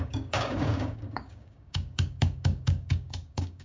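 Pestle pounding garlic, black peppercorns and coriander root into a stir-fry paste in a mortar: a noisy stretch near the start, then rapid even strikes, about four a second, from about two seconds in.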